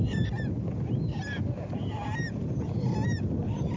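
A freshly trapped falcon calling over and over in harsh, honking cries, about two a second, over a steady low rumble.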